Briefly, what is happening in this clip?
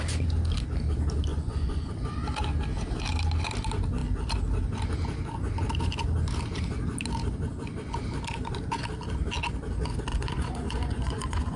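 Close handling noise: scattered clicks, crackles and rubbing sounds from hands working at the clay and paper, over a low rumble from the hand-held phone.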